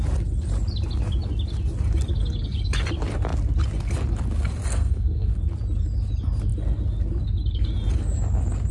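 Hand trowel digging and scraping in garden soil, with the crackle of ground elder roots tearing as they are pulled out. Birds chirp now and then, with one high call near the end.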